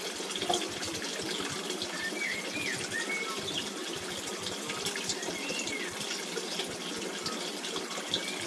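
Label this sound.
water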